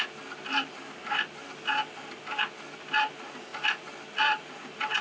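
Celeritas high-speed 3D printer's stepper motors whining in short pitched bursts about every half second as the print head sweeps back and forth, printing a high-speed first layer at about 200–300 mm/s. A faint steady low hum runs underneath.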